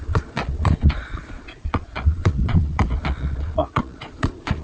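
Soccer ball being juggled: a run of dull taps as it bounces off feet and legs, two or three a second at an uneven pace, with shoes scuffing on loose gravel.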